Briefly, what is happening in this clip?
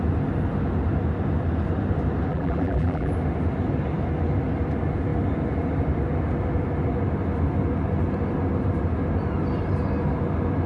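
Cabin noise of an Airbus A320neo-family airliner in cruise: steady engine and airflow noise with a faint steady hum in it.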